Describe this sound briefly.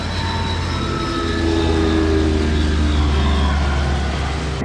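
Propeller aircraft piston engines running loud, with a steady low hum under a dense engine noise.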